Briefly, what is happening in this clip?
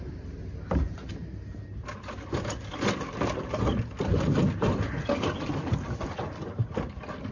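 Steel chains of a wooden playground's suspended log bridge jangling and clinking as someone walks across it, with knocks from the wooden logs underfoot.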